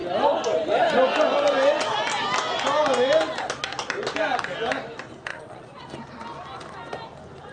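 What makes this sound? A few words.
crowd cheering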